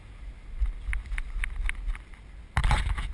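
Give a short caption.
Calm water lapping and ticking lightly against a plastic sit-on-top kayak's hull, with a low wind rumble on the microphone.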